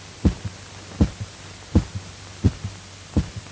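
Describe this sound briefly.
Heartbeat sound.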